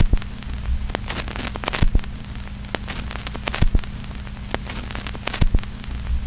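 Static crackle: irregular sharp clicks, roughly two a second, over a steady electrical hum and faint hiss.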